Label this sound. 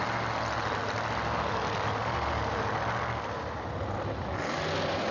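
drag car engine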